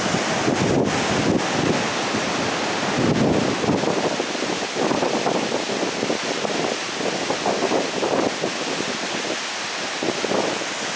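Tall waterfall at close range: a loud, steady rush of falling water, with spray and wind buffeting the microphone in irregular gusts.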